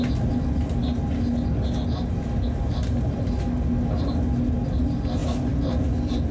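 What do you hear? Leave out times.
Freight train heard from inside the locomotive cab while running along the line: a steady, loud rumble with a constant hum, and quick high ticks in clusters over it.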